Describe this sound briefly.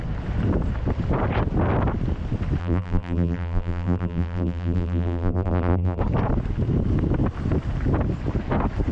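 Wind buffeting the microphone of a camera riding on a mountain bike at speed down a loose gravel trail, over the tyres crunching on gravel and the bike rattling over stones.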